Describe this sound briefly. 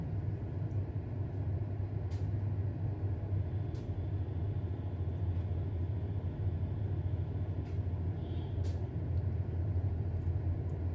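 A steady low hum runs throughout, with a few scattered light clicks of a knife against a wooden cutting board as raw chicken breast is sliced.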